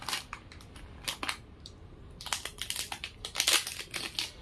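Thin plastic packaging crinkling and crackling in short, irregular bursts as it is handled, busiest past the middle.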